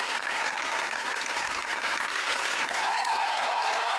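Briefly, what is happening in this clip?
Large grandstand crowd applauding steadily.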